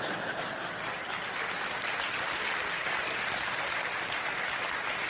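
Theatre audience applauding, a dense, steady run of many hands clapping in response to a joke.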